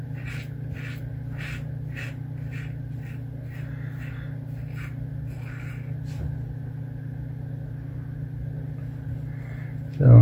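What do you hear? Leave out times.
King C Gillette double-edge safety razor with an Astra blade scraping through lathered stubble in many short, irregularly spaced strokes, an against-the-grain pass. The strokes are faint, over a steady low hum.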